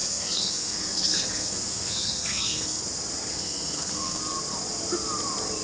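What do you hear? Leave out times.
A steady high-pitched insect chorus, with birds chirping in short calls throughout and a few falling whistles.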